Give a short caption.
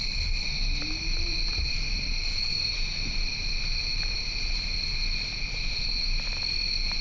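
Evening woodland insect chorus, a steady drone at two high pitches, over a low rumble.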